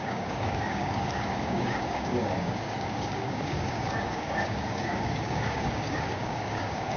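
Hail and rain falling hard on a flooded concrete yard: a steady, dense hiss of drops and small hailstones striking the water, with fine ticking from the pellets.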